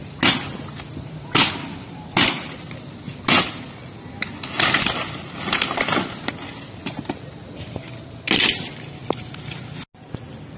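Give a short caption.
Dry wooden branches being broken up.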